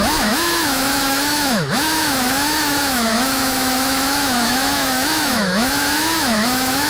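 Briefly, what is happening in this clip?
Cinelog 35 cinewhoop FPV quadcopter's brushless motors and propellers in flight, a loud buzzing whine whose pitch keeps rising and falling with the throttle.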